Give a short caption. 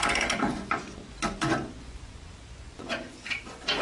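Ratchet wrench with an oxygen-sensor socket being worked to loosen an upstream O2 sensor: irregular ratchet clicks and metal tool scrapes.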